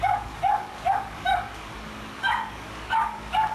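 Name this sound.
dog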